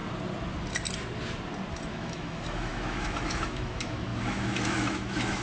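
Hand tools working on an engine: a few scattered metal clicks from wrenches on bolts over a steady low hum, with a swell of rustling and scraping in the last couple of seconds.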